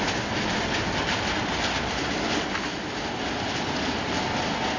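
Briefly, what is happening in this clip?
Tatra trams running on street and loop track.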